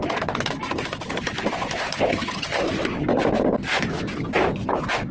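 Steel hand trowel scraping and tapping wet concrete, scooping it from a metal pan and working it into place, with many short scrapes and clicks. A louder, rougher scrape comes about three seconds in.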